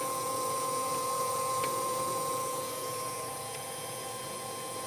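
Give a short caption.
Stallion pellet extruder's NEMA 34 stepper motor running at 45 RPM, a steady whine, as it drives the screw to inject molten PLA into a mold.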